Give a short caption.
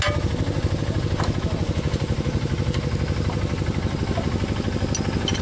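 Two-wheel walking tractor's single-cylinder diesel engine running steadily.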